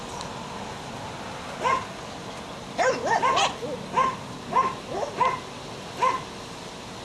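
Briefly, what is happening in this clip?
Belgian Shepherd puppy whining.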